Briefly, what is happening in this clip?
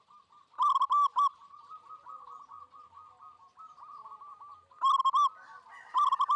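Local zebra dove (perkutut) singing in full voice.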